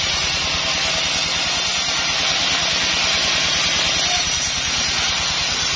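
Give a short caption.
Large sawmill band saw running steadily as its blade rips through a Sonokeling (Indonesian rosewood) log, cutting it into slabs: a constant machine drone with the hiss of the blade in the wood.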